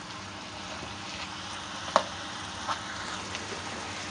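Minced chicken sizzling softly on a low flame in a non-stick frying pan, cooking in the water it has released, while a spatula stirs it; a few light clicks of the spatula on the pan, the sharpest about two seconds in.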